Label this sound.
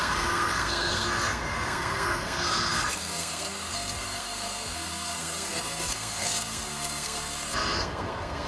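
bench grinder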